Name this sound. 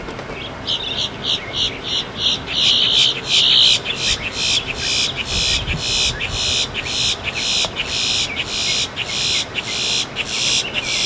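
animal call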